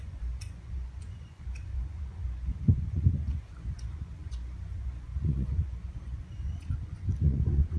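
A person eating close to the microphone: chewing with light clicks, and three louder low bursts about two and a half, five and seven seconds in.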